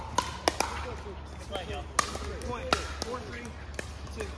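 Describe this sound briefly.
Pickleball paddles striking the hollow plastic ball, sharp pops at irregular intervals from this court and the courts around it, mixed with the ball bouncing on the hard court. Players' voices chatter in the background.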